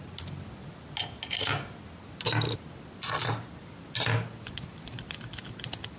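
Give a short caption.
Small metal Meccano parts being handled on a workbench.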